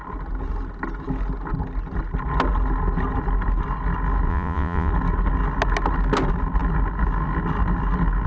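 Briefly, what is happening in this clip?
Wind rushing over the camera microphone and the fat-bike tyres rolling on a gravel track, with a few sharp clicks and rattles from the bike.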